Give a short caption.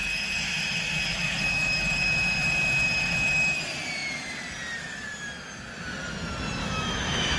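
Motorlet M701C-500 turbojet running with a steady high whine.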